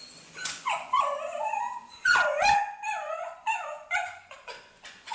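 Cocker spaniel giving quick, high-pitched yips and whining barks, several a second, each dropping in pitch: excited barking at a bird it cannot reach.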